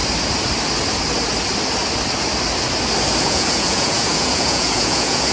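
Steady outdoor ambience: a river running over stones, with a constant high-pitched insect buzz on top.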